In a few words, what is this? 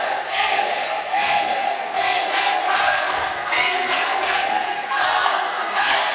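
cheerleaders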